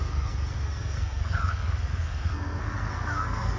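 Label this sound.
bird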